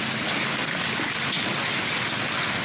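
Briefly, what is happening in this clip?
Steady rain falling, with scattered sharp drip ticks.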